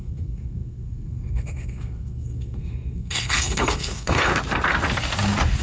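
A pen scratching faintly on a paper worksheet. From about three seconds in, paper rustling and flapping as the sheet is turned over.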